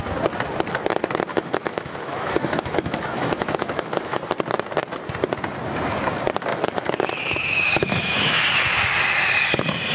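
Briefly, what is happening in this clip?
New Year fireworks display: a dense, continuous run of bangs and crackling bursts.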